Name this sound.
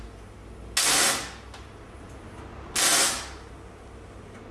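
grinder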